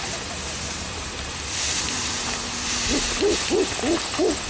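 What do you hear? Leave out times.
Wings of a homing pigeon clapping and flapping in a quick run as it is thrown and takes off.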